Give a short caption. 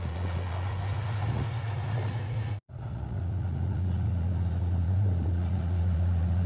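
Komatsu crawler bulldozer's diesel engine running steadily under load while pushing rock and soil.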